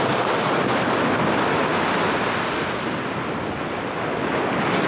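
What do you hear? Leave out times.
Small ocean waves washing up on a sand beach.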